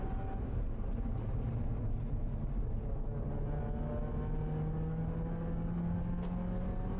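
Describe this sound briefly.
Porsche 968's 3.0-litre four-cylinder engine heard from inside the race car's cabin at full throttle.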